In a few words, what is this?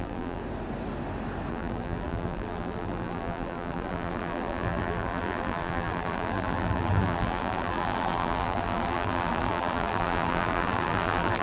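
jet engine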